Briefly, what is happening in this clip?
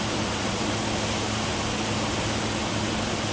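Water rushing steadily over a half-frozen waterfall, with a steady low hum underneath.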